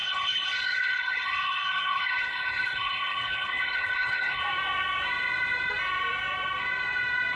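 Two-tone emergency-vehicle siren, most likely a Dutch police car's, alternating steadily between a high and a low note, each held for about three-quarters of a second. It drops away near the end.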